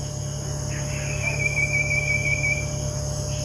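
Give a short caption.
Steady high insect drone, like crickets.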